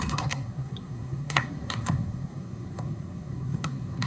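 Typing on a computer keyboard while editing a line of text. A quick run of keystrokes comes at the start, a few single taps follow through the middle, and another short run comes near the end.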